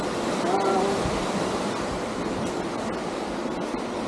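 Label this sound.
surf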